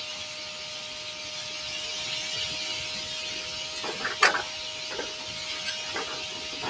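Paper pamphlet pages being handled and unfolded: a few faint, short crinkles and clicks from about three and a half seconds in, over a quiet steady high hiss.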